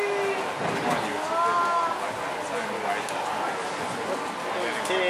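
Indistinct chatter of a crowd of people talking in a hall, with a few voices standing out briefly over the general babble.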